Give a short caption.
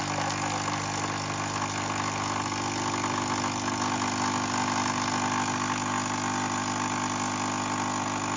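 Nescafé Dolce Gusto Drop capsule coffee machine's vibration pump running as it brews, pushing coffee out into the mug.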